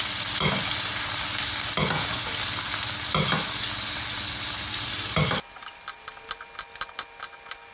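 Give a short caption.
Quail breasts frying in butter and herbs in a stainless steel pan, a steady sizzle.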